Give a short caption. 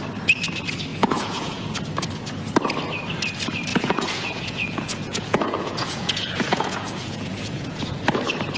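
Tennis rally on a hard court.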